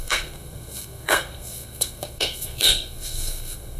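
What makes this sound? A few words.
clicks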